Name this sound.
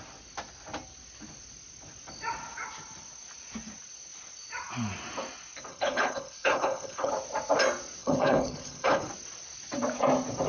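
lumber handling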